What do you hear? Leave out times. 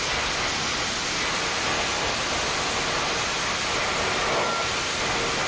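Flux-cored arc welding: the arc burns continuously on steel with a loud, steady crackling hiss.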